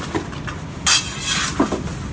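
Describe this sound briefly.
Scraping and rubbing as the wet tile saw's cutting head is pushed across a tile, with a few sharp knocks and scrapes along the way, over a low steady hum.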